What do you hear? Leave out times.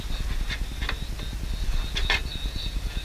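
Irregular small metallic clicks and taps of hand pliers working the edge of an aluminium roofing sheet.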